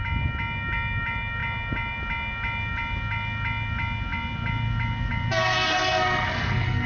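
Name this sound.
train horn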